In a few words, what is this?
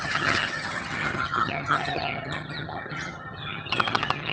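bird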